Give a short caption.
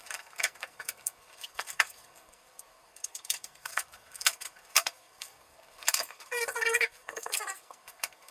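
Black plastic housing parts of a Henry Micro vacuum cleaner being handled and fitted together: a run of irregular clicks and knocks.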